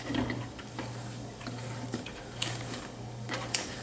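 Wooden spoon stirring a thick peanut butter candy mixture in a stainless steel saucepan: irregular soft clicks and scrapes of the spoon against the pot, with two sharper knocks in the second half.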